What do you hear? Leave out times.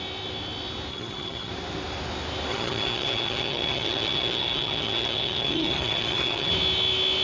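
A continuous high-pitched alarm tone, holding steady.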